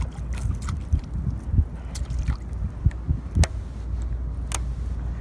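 Steady low rumble of wind on a handheld phone's microphone, with a few sharp clicks from the phone being handled.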